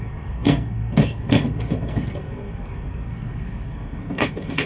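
A few sharp clacks at a sewing machine while the fabric is straightened under the presser foot. There are three in the first couple of seconds and two more near the end.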